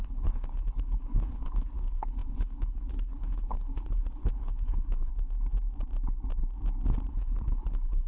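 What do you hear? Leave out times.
Mountain bike riding a dirt trail: loud low rumble of motion and wind on a jolting microphone, with knocks and rattles.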